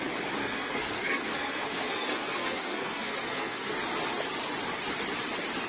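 Heavy rain and hail pouring down, a loud, steady, dense hiss.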